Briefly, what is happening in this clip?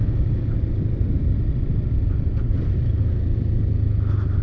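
Kawasaki Vulcan 500's parallel-twin engine heard while riding, faint under steady wind noise on the microphone.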